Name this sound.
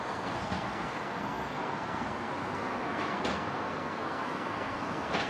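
road traffic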